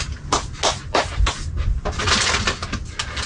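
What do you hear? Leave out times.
Rustling and crinkling of packets and other items being rummaged through in a cardboard box, with many small irregular knocks and clicks as things are moved.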